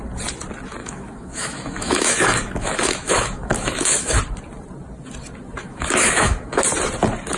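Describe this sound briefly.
Thick slime being stretched, folded and pulled apart by hand, giving off sticky crackles and pops that come in irregular clusters with quieter pauses between.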